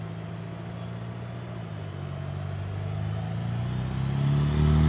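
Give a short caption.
A Mercedes-Benz W205 C200's turbocharged four-cylinder petrol engine, Stage 2 tuned with an Armytrix downpipe and exhaust, running under load on a chassis dynamometer.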